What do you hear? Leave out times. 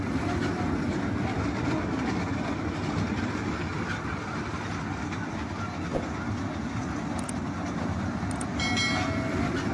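Children's fairground ride-on train running round its small circular track: a steady rumble of the cars and wheels on the rails, over the chatter of a crowd.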